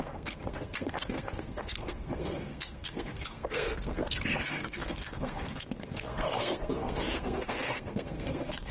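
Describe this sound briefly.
Close-miked eating: wet chewing and lip smacking on saucy chicken and rice, with squelching as fingers mix rice into curry gravy, in a dense run of small wet clicks.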